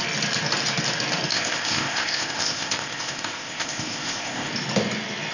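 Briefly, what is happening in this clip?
A large K'nex ball machine running: plastic balls clattering and rattling along plastic tracks and elements, over the steady whir of its motor-driven lifts.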